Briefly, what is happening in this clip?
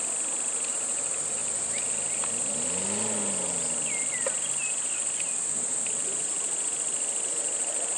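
Steady, high-pitched drone of insects from the surrounding forest, with a few short bird chirps.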